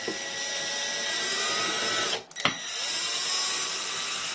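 Ridgid cordless drill-driver running in two spells of about two and a half seconds each, with a brief stop between, backing out the screws holding an amplifier's power module.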